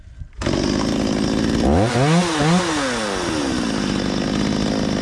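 Stihl 023 two-stroke chainsaw engine running with its fuel line newly replaced. It comes in suddenly, is revved up twice in quick succession about two seconds in, then settles back down in pitch.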